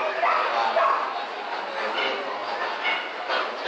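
A dog barking, with two loud short barks about half a second and a second in and fainter ones after, over the murmur of a crowded hall.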